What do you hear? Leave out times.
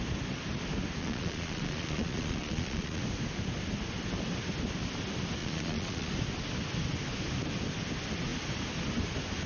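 Wind buffeting the camera's microphone in a steady low rumble, over the hiss of surf breaking on a choppy sea.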